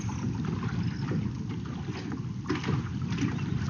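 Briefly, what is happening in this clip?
Steady outdoor seaside ambience: a low rush of wind and sea.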